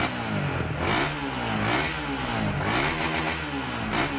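SYM VF3i motorcycle's single-cylinder four-stroke engine, fitted with a Rapido aftermarket exhaust, revved in quick throttle blips about once a second, the pitch climbing and dropping back each time, with a brief flutter of revs about three seconds in. The exhaust note is mild, not much louder than the engine itself.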